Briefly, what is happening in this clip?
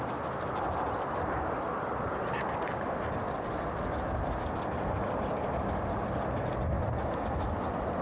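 Footsteps on a dry dirt trail and rustling through dry grass and brush, with a few light clicks.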